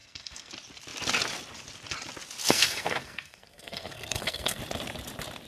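Downhill mountain bikes riding over a rocky, gravelly trail: tyres crunching and skidding on loose stones with the clatter of the bikes. The sound comes in surges, loudest about a second and a half and two and a half seconds in.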